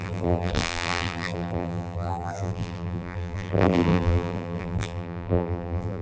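Consumer fireworks going off: a sharp, loud bang about half a second in, then a second bang about three and a half seconds in that trails off over half a second.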